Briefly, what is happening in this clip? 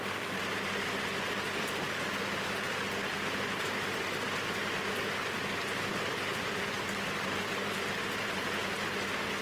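Heavy rain falling steadily, an even dense hiss.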